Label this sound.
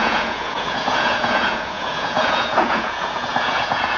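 train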